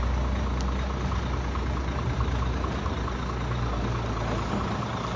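Heavy diesel engine of an IVECO dump truck running steadily at idle, a low continuous drone.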